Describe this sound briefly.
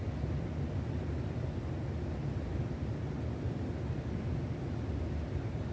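Steady rush of a mountain river's water flowing over rocks, an even unbroken noise.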